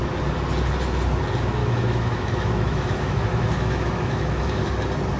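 Steady low rumble and faint hiss of background room noise inside a shop.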